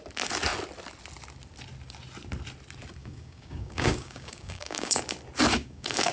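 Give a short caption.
Thick slime with small beads mixed in being squeezed, pressed and stretched by hand: sticky crackling with sharp pops and clicks as trapped air bursts.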